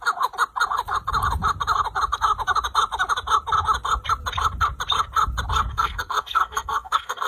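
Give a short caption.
Chukar partridges calling in a rapid run of repeated clucking notes.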